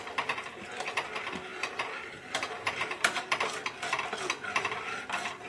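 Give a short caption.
Metal ladle stirring milk in a metal pot on the stove, scraping and clinking against the pot's bottom and sides in a quick, irregular run of knocks. The milk is thickening as custard powder mixed in cold milk is stirred in.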